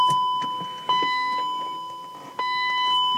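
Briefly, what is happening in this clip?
A 1997 BMW 328is's ignition is switched on: a few key clicks.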